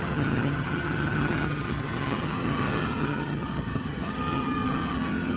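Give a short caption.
Yamaha R1's crossplane inline-four engine on a closed throttle, its pitch falling steadily as the bike slows for a corner.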